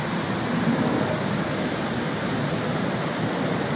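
A small bird giving faint, high, repeated chirps, about two a second, over a steady outdoor hiss.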